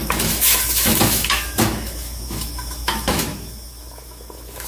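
Wooden spoon knocking against the side of a stainless steel stockpot while stirring beef in broth: a run of sharp knocks over the first three seconds or so, then quieter.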